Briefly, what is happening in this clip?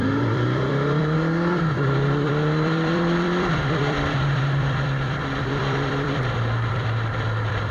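Suzuki Hayabusa's inline-four engine pulling hard through the gears, its pitch climbing under acceleration and dropping at each gear change several times, over wind rush. One sharp click late on.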